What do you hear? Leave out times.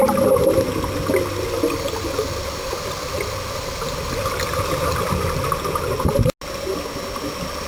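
Underwater water noise with scuba bubbles.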